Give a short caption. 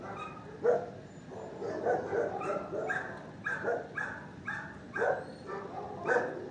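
Dogs barking in a shelter kennel block: overlapping runs of short barks and yips, with a couple of brief lulls.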